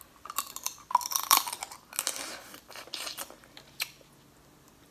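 Close-up chewing and crunching of food eaten by hand, with scattered small clicks and crackles that thin out near the end.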